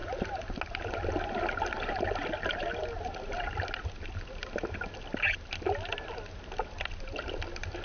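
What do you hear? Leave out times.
Muffled underwater water noise heard through a camera held beneath the surface: steady sloshing and gurgling with a low rumble, and scattered sharp clicks and knocks.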